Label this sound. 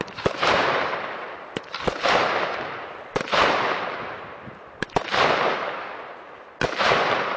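firework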